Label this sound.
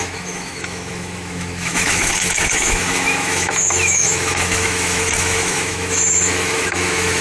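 small engine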